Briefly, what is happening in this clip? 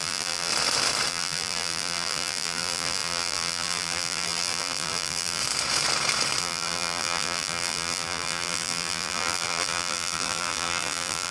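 Stick welding arc from an 8010 cellulose electrode running a cap pass on steel pipe: a steady, unbroken crackle and sizzle.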